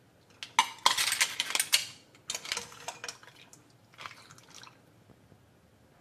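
Metal ladle clattering and scraping in a stainless steel pot of asari clam miso soup, with a little dripping as the soup is ladled into a bowl. The clatter comes in three spells, loudest about a second in.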